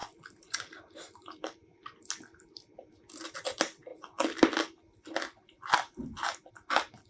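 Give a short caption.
Close-miked chewing and biting of a spicy shrimp salad with raw greens: a dense run of wet mouth clicks and crackles.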